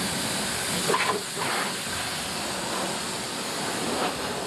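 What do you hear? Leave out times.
Pressure washer spraying water into a car's front trunk: a steady hiss of the jet over the humming pump motor.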